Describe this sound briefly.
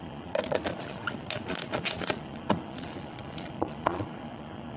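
A plastic straw scraping and clicking in a tub of frozen ice cream, with short sucking slurps, over a steady background hum.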